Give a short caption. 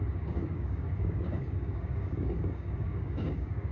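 ET122 diesel railcar running along the line, heard from the driver's cab: a steady low rumble of engine and running gear.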